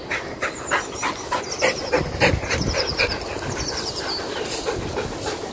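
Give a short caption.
A dog panting in quick, steady breaths. A bird repeats a short, high, falling call many times behind it.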